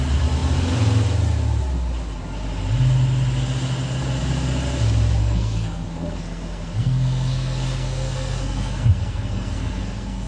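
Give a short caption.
Engine and road noise of a vehicle heard from inside its cabin while driving, a steady low hum that shifts in pitch now and then.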